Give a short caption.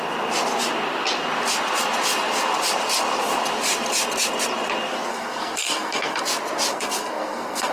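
Trigger spray bottle squirting and a seatbelt with its metal buckle being rubbed and knocked against a car door: an irregular string of short, sharp clicks and clinks over a steady hiss.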